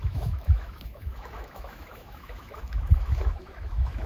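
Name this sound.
wind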